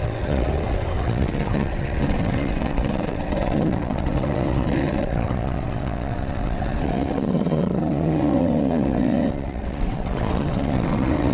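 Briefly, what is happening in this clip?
Two-stroke enduro dirt bike engine being ridden off-road, revving up and down with the throttle. Its pitch climbs and falls repeatedly.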